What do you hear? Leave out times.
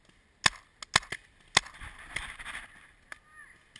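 Paintball marker shots.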